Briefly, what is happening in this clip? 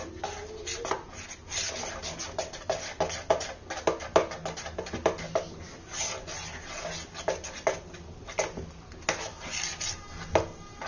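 A utensil stirring a thick flour batter in a bowl, clinking and scraping against the bowl many times in an irregular rhythm.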